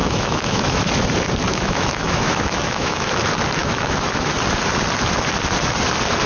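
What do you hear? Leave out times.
Heavy storm-swell surf: waves breaking and whitewater rushing, a steady dense rush of noise.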